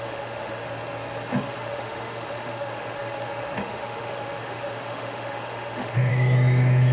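Prusa i3 DIY kit 3D printer running a print in its last layers: a steady hum of motors and fans, with a couple of faint clicks and, near the end, a louder buzzing tone for about a second.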